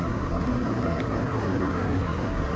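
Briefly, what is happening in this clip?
KTM EXC 150 two-stroke enduro engine running under way on a gravel track, its revs rising and falling again and again as the rider works the throttle and gears.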